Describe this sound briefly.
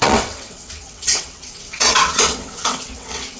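Metal spoon and ladle clanking against a stainless steel cooking pot of soup. There are a few separate clanks.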